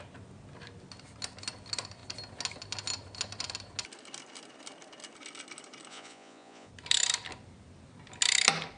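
Hand ratchet clicking in quick runs of fine ticks as it turns the screws of a Fiat MultiAir valve spring compressor tool, pressing the valve springs down to seat the valves. Two louder, longer bursts of noise near the end.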